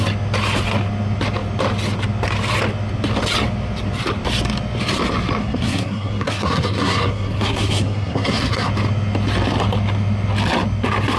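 Carded Hot Wheels cars being flipped and pulled from a cardboard shipper display: irregular clicks, taps and scrapes of plastic blisters and card backs against each other and the cardboard shelves, over a steady low hum.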